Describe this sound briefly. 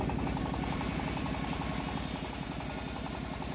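A homemade bandsaw mill running and sawing lengthwise through a teak log.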